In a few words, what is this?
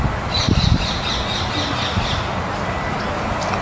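bird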